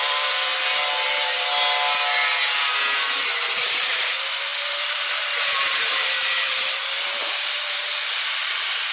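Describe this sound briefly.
Angle grinder running and cutting through the sheet-metal panel of a computer case, its motor whine sagging and recovering in pitch as the disc bites.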